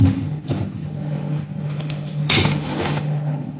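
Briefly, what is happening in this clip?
Phone being handled and moved close to the microphone: a string of knocks and rubbing.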